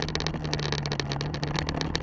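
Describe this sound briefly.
Engine of a motor vehicle running steadily under a constant rush of wind and road noise.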